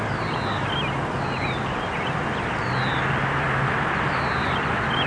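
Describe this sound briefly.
Outdoor evening ambience: a steady hiss with a faint low hum under it, dotted throughout with many short, high chirps and peeps from small animals.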